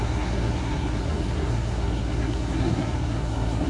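Diesel engine of a Cat hydraulic excavator running steadily, a low, even engine sound.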